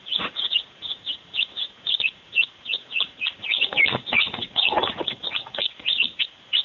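Newly hatched chicken chicks peeping: a steady string of short, high peeps, about three or four a second. There is faint rustling about four and a half seconds in and again near the end.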